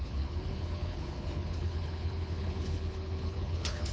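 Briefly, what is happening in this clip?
Scania N230UD OmniCity double-decker bus on the move, heard from the upper deck: the five-cylinder diesel's steady low rumble, with a drivetrain whine that rises and falls as the bus speeds up and slows, and a few knocks and rattles from the body.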